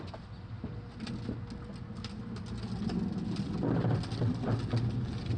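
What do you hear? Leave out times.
Outdoor ambience.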